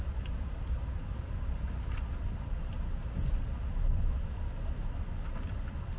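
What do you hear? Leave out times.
Keihan Limited Express electric train running, heard from inside the passenger cabin.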